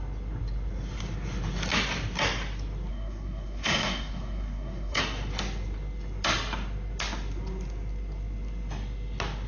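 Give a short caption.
Knife strikes knocking on a cutting board while fish is cut up.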